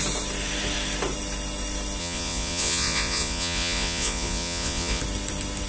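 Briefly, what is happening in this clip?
Pliers clicking and scraping on the small retaining nut of a range-hood blower fan wheel as it is tightened onto the motor shaft: a few scattered sharp clicks.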